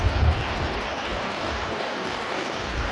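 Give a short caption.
Steady rushing outdoor noise.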